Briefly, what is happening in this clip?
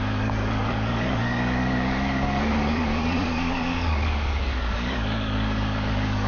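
Triumph Tiger 800's inline three-cylinder engine running at low speed on a dirt track.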